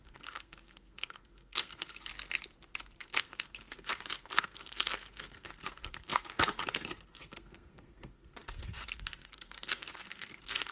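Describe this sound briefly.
Plastic wrapper of a 2020 Panini Mosaic football cello pack being torn open and crumpled: a long, irregular run of crinkles and crackles that comes and goes in handfuls.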